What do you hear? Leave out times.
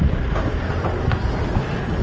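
A four-wheel-drive ute towing a heavy off-road caravan crawling past over a rocky, sandy track: engine running, tyres grinding over rock and sand.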